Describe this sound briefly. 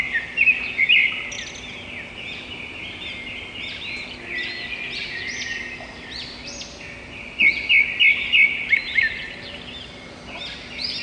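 Birds chirping and calling without pause.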